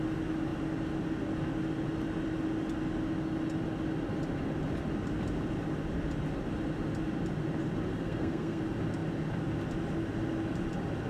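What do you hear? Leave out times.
Cabin noise inside a Boeing 747-400 taxiing, heard from a window seat over the wing: a steady hum of the engines at taxi power and the cabin air, with one steady held tone.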